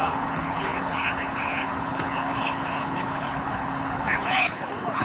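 Scattered short shouts and calls from people on and around a rugby pitch over a steady outdoor hiss, with more calls near the end. A steady low hum runs underneath and stops about four seconds in.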